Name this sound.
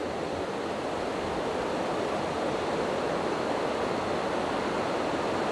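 water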